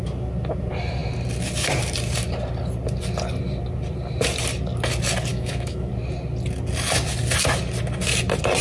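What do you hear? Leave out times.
Kitchen knife slicing crisp apple wedges into sticks, each stroke ending in a sharp tap of the blade on the plate.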